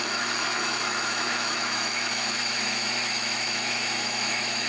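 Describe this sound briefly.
South Bend lathe running at slow speed with a steady motor hum while a carbide parting tool is hand-fed into the spinning workpiece.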